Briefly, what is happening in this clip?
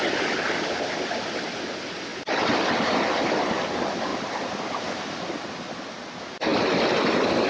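Rushing water of a rocky creek tumbling over boulders in rapids, a dense steady rush.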